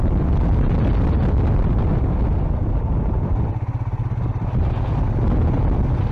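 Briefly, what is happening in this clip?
Motorcycle on the move, with its engine running and a dense rush of riding wind on the microphone.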